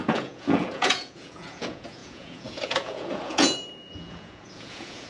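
Clicks and clatter of metal hand tools being handled, with a louder clatter about three seconds in followed by a brief high ring.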